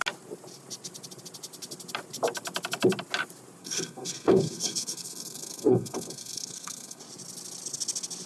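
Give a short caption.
Ohuhu alcohol marker tip rubbing and scratching across colouring-book paper in soft strokes. A few sharp clicks and knocks come as markers are put down and picked up to change colour.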